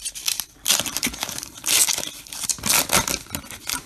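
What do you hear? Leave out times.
Foil wrapper of a Topps Star Wars Battle Plans trading card pack being torn open by hand. It crinkles and rips in a series of bursts.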